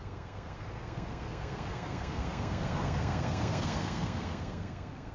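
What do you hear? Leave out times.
Ocean wave breaking against rocks.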